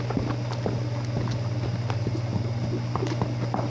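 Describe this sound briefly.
Hoofbeats of a young reining-bred horse cantering loose on soft dirt footing, irregular dull thuds with an occasional sharper knock.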